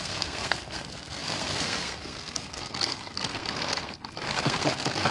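Clear plastic bag crinkling and rustling continuously as a 2-litre soda bottle wrapped in it is handled in a paper-lined cardboard box.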